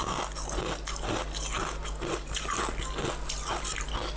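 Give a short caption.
Carbonated ice being bitten and chewed close to a clip-on microphone: a dense, continuous run of crisp crunches and crackles. A steady low hum lies underneath.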